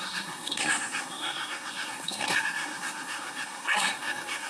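Staffordshire bull terrier panting faintly while nudging a football along with her nose, with a few short sharp sounds, the loudest about four seconds in.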